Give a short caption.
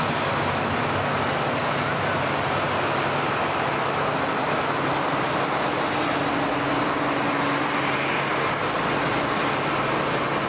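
Steady jet aircraft noise, an even rush with faint whining tones, from a four-engine Airbus A340 airliner being pushed back by a tug.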